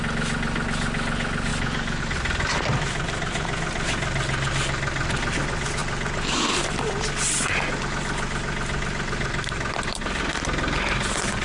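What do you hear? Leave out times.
An engine idling steadily.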